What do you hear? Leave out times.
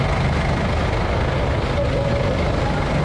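Go-kart engine running hard under racing load, close up from a camera mounted on the kart, with other karts' engines around it; loud and steady throughout.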